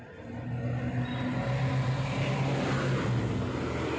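Road traffic passing close by: cars and a minibus driving past, a steady engine hum with road noise. It grows louder over the first second, then stays loud.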